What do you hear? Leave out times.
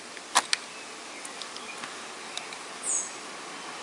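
A few sharp small clicks as a Ryzen 5 processor and a thin metal tool touch the AM4 socket while the chip is eased into place, over a steady hiss.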